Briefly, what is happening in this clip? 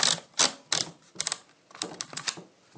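Magazine tube cap being screwed onto a Beretta A300 Ultima Patrol 12-gauge shotgun's magazine tube: a string of irregular metal clicks and knocks.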